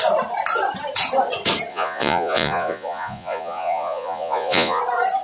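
Butcher's cleaver chopping goat meat on a wooden log chopping block: a run of sharp chops about half a second apart, a pause, then one more loud chop about four and a half seconds in.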